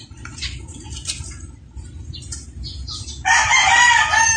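A rooster crows once near the end, one call of a little over a second, after a few seconds of faint scattered ticks and rustles.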